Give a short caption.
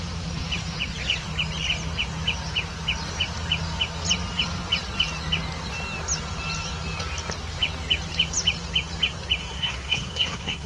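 Field wildlife.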